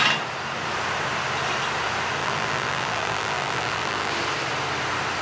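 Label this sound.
welding arc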